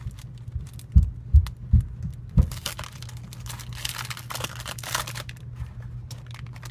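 A clear plastic cellophane bag crinkling and rustling as it is handled, with four soft low thumps between about one and two and a half seconds in.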